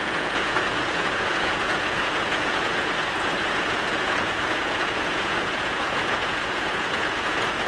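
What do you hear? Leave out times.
Steady rain falling, an even hiss of drops that does not let up.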